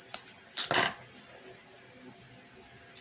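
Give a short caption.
Steady high trilling of crickets.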